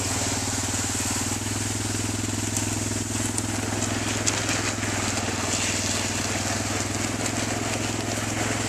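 Yamaha Grizzly ATV's single-cylinder four-stroke engine running steadily under load as it tows a loaded john boat, with the boat's hull dragging out of the water onto gravel.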